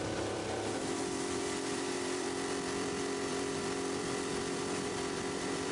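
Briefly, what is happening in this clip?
Boat motor running steadily as the boat trolls along.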